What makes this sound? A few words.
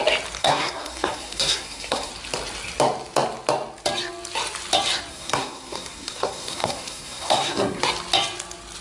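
wok stirring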